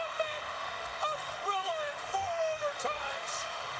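Large stadium crowd cheering, a dense steady roar with individual shouts and whoops breaking through it throughout.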